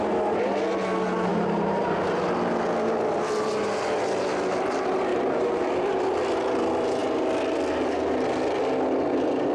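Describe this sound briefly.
Several historic Formula One cars running together, the Lotus 97T's turbocharged V6 among them. Their overlapping engine notes rise and fall in pitch as they accelerate and lift.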